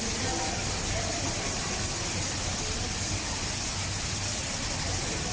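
Steady background hiss with a low hum underneath and faint, indistinct voices.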